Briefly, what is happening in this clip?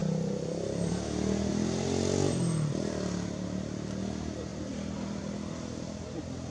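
A passing motor vehicle's engine.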